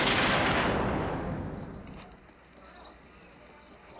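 A single sudden loud handgun shot, its echo dying away over about two seconds, followed by a few faint high chirps.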